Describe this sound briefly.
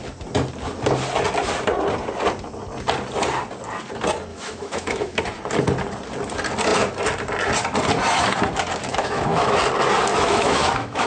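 Cardboard box and its plastic insert tray being opened and handled: rustling and scraping of cardboard with scattered knocks and clicks of plastic.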